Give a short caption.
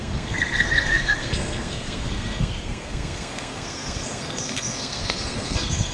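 Several small birds singing and calling outdoors.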